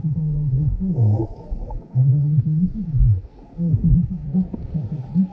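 Low moaning tones that hold, bend and slide up and down in pitch, several overlapping, with short gaps between phrases.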